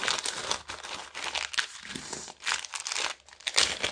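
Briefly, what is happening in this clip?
Small plastic zip-lock bags crinkling as they are handled and emptied, with beads tipped out of them into a glass bowl of slime glue.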